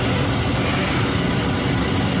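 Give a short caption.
A steady low mechanical hum, with no distinct clicks or knocks over it.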